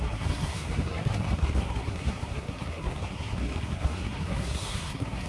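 Wind buffeting the microphone on a boat at sea, a steady low rumble.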